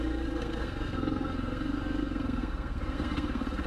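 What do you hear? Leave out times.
2019 Husqvarna 501's single-cylinder four-stroke engine running at low revs on a rocky trail.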